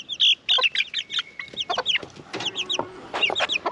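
Young chickens peeping: a rapid run of short, high, falling cheeps.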